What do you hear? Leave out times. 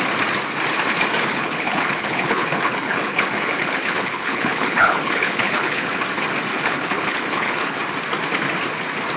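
Hailstorm.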